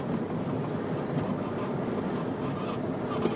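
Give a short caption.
Steady road and engine noise of a car driving slowly in city traffic, heard from inside the cabin, with faint scattered ticks and small squeaks.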